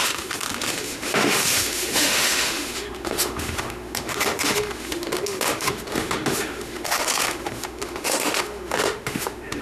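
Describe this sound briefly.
Plastic wrapping crinkling and tearing as a sealed trading-card hobby box is opened, with sharp knocks and rustles of the cardboard mini-boxes being handled and set down.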